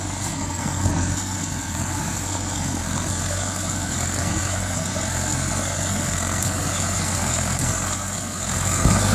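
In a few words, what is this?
tractor baler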